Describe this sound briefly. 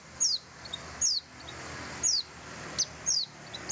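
Long-tailed shrike (cendet) calling.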